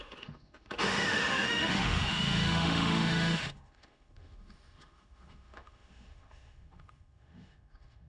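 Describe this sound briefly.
Power drill with a spade bit boring bolt holes through a wooden door board.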